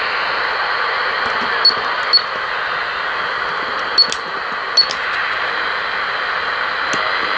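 Albrecht AE 485S 10/11-metre transceiver's speaker hissing with receiver noise on USB with no station heard, cut by four short high beeps as its front-panel keys are pressed to change frequency. Near the end a louder steady tone starts.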